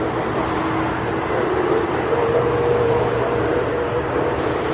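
Jet engines of a Boeing 787-9 (Rolls-Royce Trent 1000s) running at low power as the airliner taxis: a steady rushing noise with faint humming tones, one of which steps up slightly about two seconds in.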